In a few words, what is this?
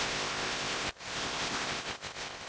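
radio static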